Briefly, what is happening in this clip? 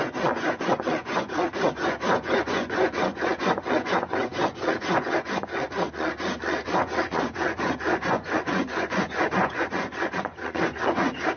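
Fine-toothed saw blade cutting through a small block of wood by hand, in quick, even back-and-forth strokes.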